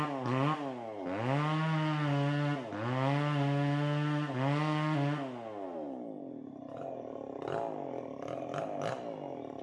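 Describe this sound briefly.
Two-stroke chainsaw running hard.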